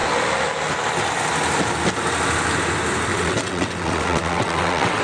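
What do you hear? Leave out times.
KiHa 183 series diesel express train pulling out under power: its diesel engines run loudly and steadily as the cars roll past on the rails.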